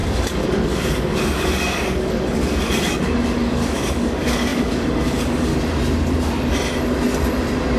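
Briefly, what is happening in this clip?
Moving freight train heard from aboard one of its cars: a loud, steady rattle and rumble of wheels on rail, with frequent metallic clanks.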